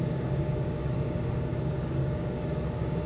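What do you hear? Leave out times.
New Holland TS6020 tractor's diesel engine running steadily under load as it pulls a corn planter, heard from inside the cab.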